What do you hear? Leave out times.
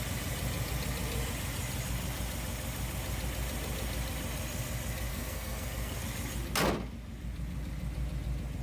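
Ford Bronco's V8 idling steadily at about 1,000 rpm.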